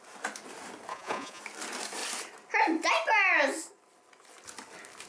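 Small clicks and rustling as toy packaging is cut and trading cards are handled. About two and a half seconds in comes a child's loud, drawn-out vocal sound that rises and falls in pitch, the loudest thing heard.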